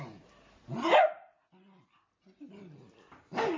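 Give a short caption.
Small dogs barking excitedly while play-fighting.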